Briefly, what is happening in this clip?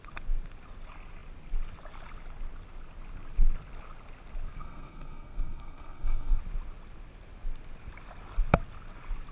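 Water sloshing and splashing around a snorkeler swimming at the surface.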